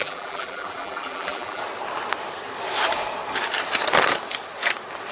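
Hands handling an open coil-bound paper planner: a brief paper rustle a little past halfway, then one sharp knock just after, the loudest sound in an otherwise quiet stretch.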